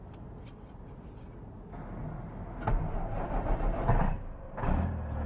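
Semi truck's Caterpillar diesel engine being started: the starter cranks it from about three seconds in, it fires in a few surges, then catches at about five seconds and settles into a steady low idle.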